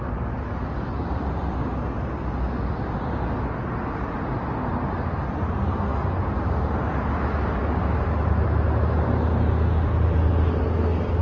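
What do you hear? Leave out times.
Road traffic on a multi-lane city road: a continuous rush of tyres and engines.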